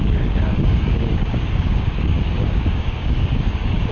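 Wind buffeting the camera microphone: a loud, uneven rush, with faint voices underneath in the first second or so.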